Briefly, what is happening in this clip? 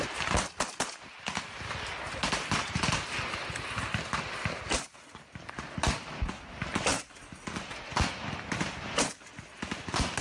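Small-arms gunfire.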